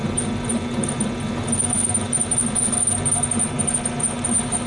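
Small hobby lathe running with its chuck spinning: a steady motor hum with a high whine, and an uneven, fluttering level that fits the vibration of a tailstock lifting under the cut.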